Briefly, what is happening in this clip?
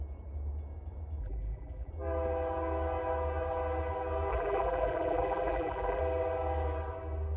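Diesel locomotive air horn on an approaching Lake State Railway freight train, sounding two long blasts.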